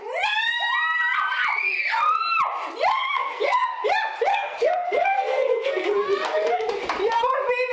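Young women shrieking and laughing loudly, a run of quick laughing cries followed by long high-pitched shrieks, as a raw egg is broken on one's head.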